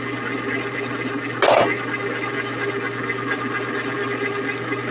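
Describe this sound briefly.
Electric ice cream maker's motor running with a steady low hum.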